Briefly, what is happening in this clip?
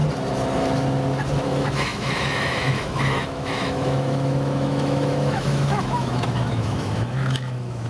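Ford Cosworth car's engine being driven hard on a circuit. Its note climbs with the revs and drops sharply at each gear change, several times over.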